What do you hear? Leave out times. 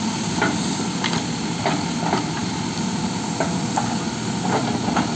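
Mahindra EarthMaster VX backhoe loader's diesel engine running steadily under hydraulic load while the backhoe digs, with scattered sharp knocks and clunks from the bucket and arm working the soil.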